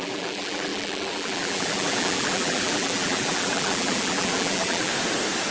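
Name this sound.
waterfall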